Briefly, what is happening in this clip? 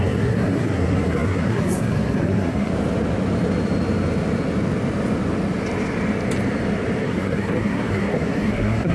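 Steady engine hum and road noise of a moving delivery vehicle cruising on the highway.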